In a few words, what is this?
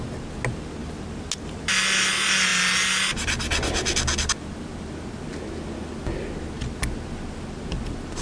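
file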